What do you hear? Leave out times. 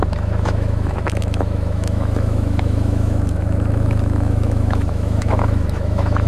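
A car engine idling with a steady low hum, with scattered sharp clicks and crackles over it.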